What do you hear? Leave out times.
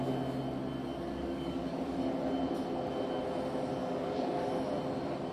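Ropeway station bullwheel and drive machinery running: a steady mechanical hum with several steady tones.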